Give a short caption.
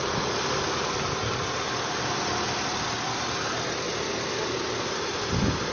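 Car engine idling steadily with a constant tone over it, heard at the open engine bay while the air conditioning is charged with refrigerant through manifold gauges.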